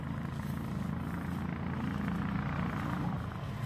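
A motor vehicle engine running steadily with a low hum, growing louder near the end.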